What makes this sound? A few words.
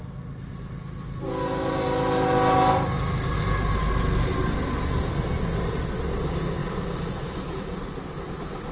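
freight train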